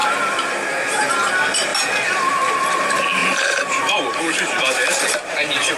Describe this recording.
This is recorded from a Korean restaurant in Hartford, CT, USA. There are some Chinese students having dinner here. They are discussing about their vacation plan and college situation while enjoying their food. This is recorded by iPhone 12. The sound of students is very cleared.